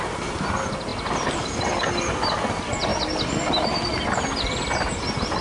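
Hoofbeats of a show-jumping horse cantering on sand arena footing, in a steady rhythm of about one and a half strides a second.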